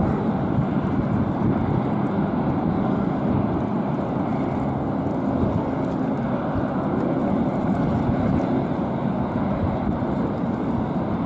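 Steady roar of a Boeing 747-8F freighter's four GEnx jet engines as the jumbo rolls past on the ground.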